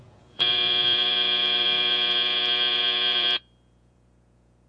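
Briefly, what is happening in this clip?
FRC field end-of-match buzzer.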